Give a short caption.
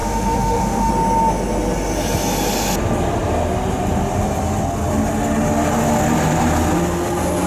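A double-deck RER electric multiple unit passing close by at speed.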